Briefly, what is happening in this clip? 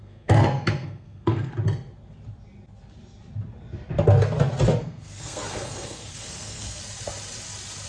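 Kitchen sink work: knocks and clatter in a stainless steel sink.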